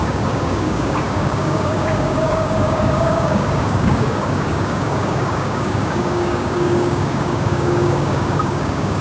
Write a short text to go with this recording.
Another 'hybrid' mix between natural sources and human sounds (acoustic as well as electroacoustic). Unidentified orthoptera, small canal, radio/tv opera, kitchen noises & voices, passing cars, church bells...: it's 10 pm and i'm enjoying the night.